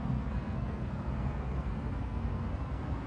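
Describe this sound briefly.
Steady city road traffic: the running engines and tyre noise of passing vehicles.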